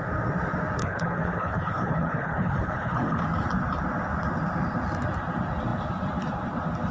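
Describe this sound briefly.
Passenger train coaches rolling slowly past at close range: a steady low rumble from the running gear, with a few faint clicks.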